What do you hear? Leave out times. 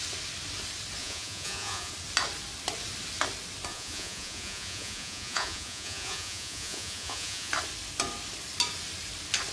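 Sliced onions, green chillies and coconut frying in oil in a kadai with a steady sizzle.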